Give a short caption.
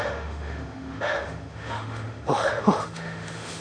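A person breathing heavily.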